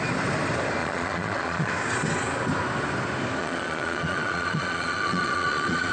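Passenger train rolling into the station, its wheels thudding irregularly over rail joints and points, a knock every half second or so. In the last couple of seconds a steady two-tone high-pitched whine sets in.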